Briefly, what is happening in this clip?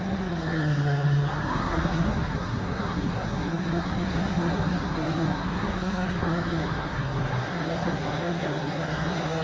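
A CX-20 Cheerson quadcopter's brushless motors and propellers whine loudly and steadily, recorded close up from a camera mounted on the drone.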